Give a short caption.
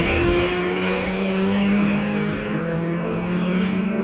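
Autocross car's engine revving up and falling back again and again as it is driven through a cone course.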